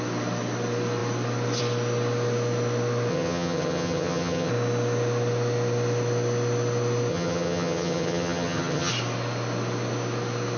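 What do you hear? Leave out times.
Steady electrical mains hum with a few faint higher tones above it, from electrical equipment around the panelboards. A handful of faint clicks come through over the top.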